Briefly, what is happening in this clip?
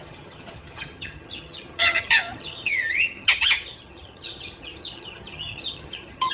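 Pet parrot calling: loud, sweeping high whistles and squawks come in clusters, with softer chattering chirps in between.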